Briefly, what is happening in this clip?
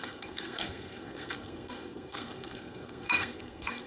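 Metal spoon and chopsticks clinking and scraping against a bowl as noodles are tossed and mixed. The clinks come at irregular moments.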